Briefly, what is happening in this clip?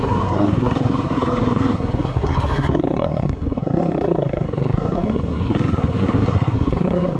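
KTM 450 EXC-F's single-cylinder four-stroke engine, heard from on the bike as it is ridden, the revs rising and falling with the throttle. Now and then there is a knock or rattle from the bike going over bumps.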